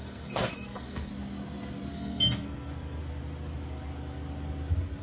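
Thunder Nova 35 CO2 laser cutter just switched on, running with a steady hum, with two sharp clicks, one under half a second in and one about two seconds later, and a smaller click near the end.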